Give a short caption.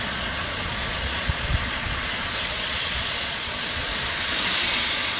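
Steam locomotive hauling a passenger train, letting off a loud, steady hiss of steam from the front of the engine, the cylinder drain cocks blowing.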